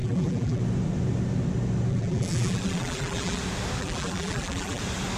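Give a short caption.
A steady low hum over faint water noise.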